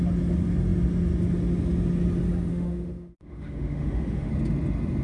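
Jet airliner cabin noise: a steady rumble of the engines and airframe with a low hum. It drops out briefly about halfway through, then comes back without the hum.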